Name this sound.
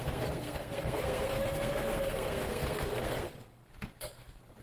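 sewing machine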